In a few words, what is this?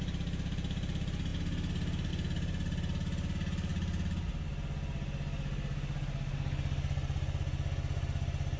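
scooter engine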